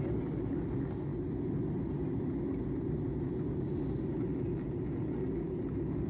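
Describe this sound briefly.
Jet airliner cabin noise in flight: a loud, steady, even rumble of engines and airflow heard inside the passenger cabin.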